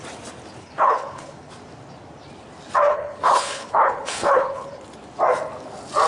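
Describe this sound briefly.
A dog barking repeatedly in bouts of several quick barks.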